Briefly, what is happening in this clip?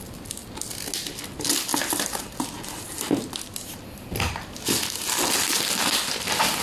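Cardboard and plastic packaging being handled during unboxing.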